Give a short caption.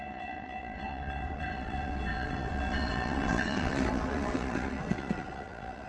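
Metra commuter train passing a grade crossing, over a steady crossing bell.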